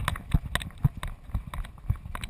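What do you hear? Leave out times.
A Doberman walking over bare rock, heard from a camera strapped to its back: a dense, irregular run of clicks, scrapes and knocks from its footfalls and the jostling harness.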